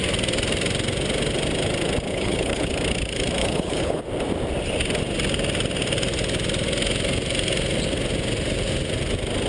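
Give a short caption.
Go-kart engine running hard at racing speed, loud and continuous.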